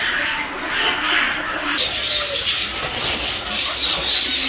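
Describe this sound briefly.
Mixed flock of aviary birds calling: many short, high chirps throughout, with doves cooing lower underneath.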